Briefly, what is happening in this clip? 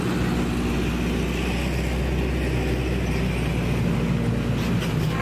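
Dense slow road traffic, mostly motorcycles and cars with their engines running, crawling over a railway level crossing.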